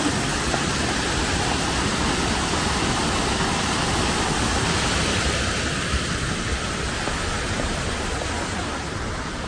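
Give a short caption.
Small stepped rock waterfall splashing down into a garden pond.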